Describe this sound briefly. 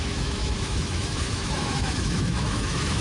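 Steady rain falling on a wet street.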